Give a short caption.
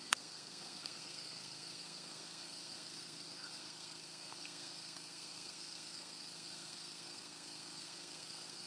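Steady low hum and hiss of background room noise.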